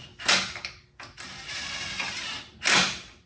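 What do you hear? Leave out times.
Hand tools working on the torque converter bolts.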